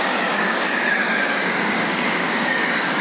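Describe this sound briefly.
BB 26000 electric locomotive hauling a long intermodal freight train of container and swap-body wagons past at speed: a steady rolling of wheels on rail.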